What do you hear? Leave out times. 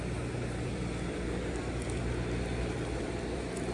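Steady low mechanical hum under outdoor background noise, with no distinct events.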